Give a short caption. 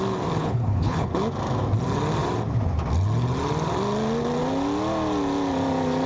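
Chevy truck's LS1 V8 demolition-derby engine, heard from inside the cab through its hood-mounted upright exhaust pipes, revving up and falling back again and again as the truck maneuvers.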